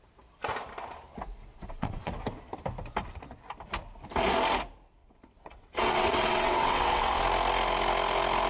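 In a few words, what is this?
power tool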